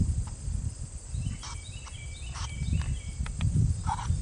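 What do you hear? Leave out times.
Steady high-pitched insect trilling.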